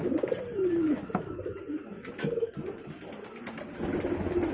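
Domestic pigeons cooing: low calls that slide down in pitch, repeated several times, with a few light clicks among them.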